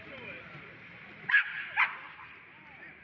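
A dog barking twice, two short barks about half a second apart, over faint background voices. A single sharp knock comes near the end.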